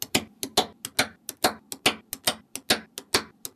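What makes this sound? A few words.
magnet balls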